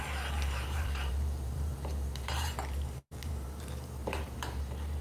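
Metal spoon stirring and clinking against a small stainless steel pot as a tempering of dals, mustard seeds and cumin fries in oil, with a faint sizzle. A steady low hum runs underneath, and the sound cuts out for a moment about three seconds in.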